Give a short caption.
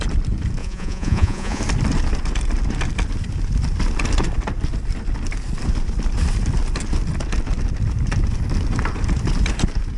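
Mountain bike riding down a leaf-covered forest singletrack: a steady rumble of wind on the microphone and tyres rolling over leaves and stones, with frequent clicks and knocks as the bike rattles over bumps.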